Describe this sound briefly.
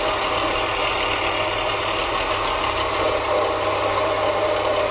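Mini lathe running at a steady speed.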